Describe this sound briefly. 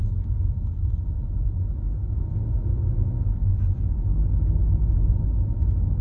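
Steady low road rumble of a car heard from inside the cabin while driving.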